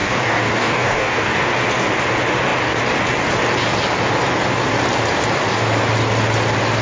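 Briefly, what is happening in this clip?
Moderate rain falling steadily, a constant hiss with individual drops ticking on nearby surfaces.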